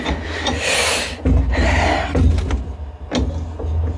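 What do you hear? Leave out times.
A bench vise being worked by hand on a small copper blank: irregular metal clicks, knocks and brief scraping and sliding sounds, over a steady low hum.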